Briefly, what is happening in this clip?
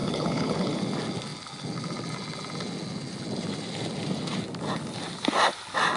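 Wind rumbling and buffeting on the microphone outdoors, rising and falling.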